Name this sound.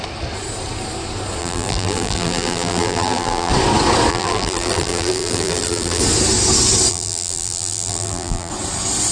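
train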